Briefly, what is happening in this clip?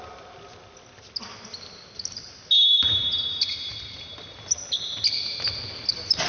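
Basketball game on a hardwood court in a large, mostly empty arena: the ball bounces, sneakers squeal in short bursts, and players call out.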